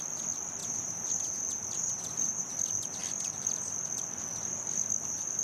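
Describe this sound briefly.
A swarm of hummingbirds at feeders: a continuous, high-pitched buzzing trill from many wings at once, with scattered short ticks.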